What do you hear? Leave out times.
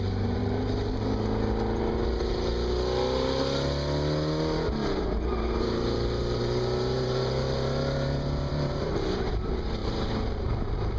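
Porsche 914 2.0-litre flat-four on dual Weber carburettors, heard from the cockpit of a Ritter VW buggy under way.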